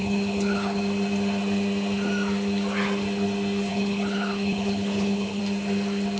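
Beko front-loading washing machine running a wash cycle, its drum turning: a steady, even motor hum with a fainter high whine above it.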